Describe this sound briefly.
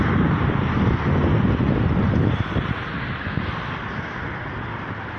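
Steady road-traffic noise from cars and buses on a bridge roadway.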